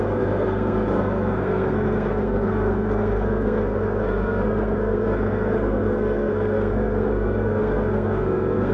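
Electric motor driving a cutaway working model of a steam locomotive's piston, valve gear and coupled wheels, running with a loud, steady hum.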